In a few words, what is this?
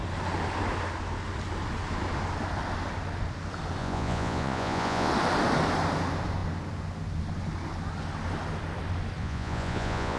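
surf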